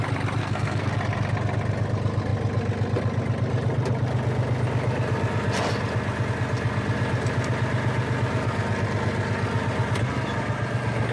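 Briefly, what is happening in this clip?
Yanmar US300D compact tractor's diesel engine idling with a steady pulsing beat.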